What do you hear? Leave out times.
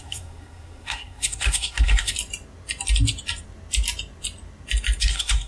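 Typing on a computer keyboard.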